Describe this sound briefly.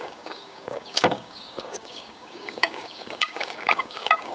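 Close-up eating sounds: chopsticks and a wooden spoon clicking against a plate, with chewing and mouth sounds in between. A few short slurps stand out.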